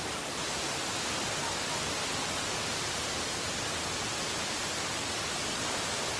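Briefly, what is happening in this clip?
Waterfall.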